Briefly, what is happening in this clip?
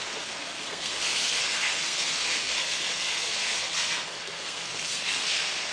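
Pot of basmati rice boiling and being stirred with a wooden spoon.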